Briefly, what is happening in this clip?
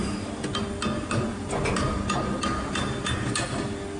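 Injection molding machine working.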